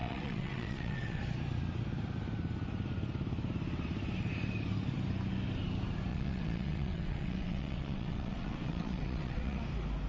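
Road traffic passing close by: several motorcycle engines and a heavy truck's engine running in a steady low rumble.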